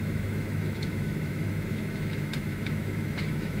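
A few faint, scattered clicks of small plastic action-figure parts being handled and fitted together, over a low steady background hum.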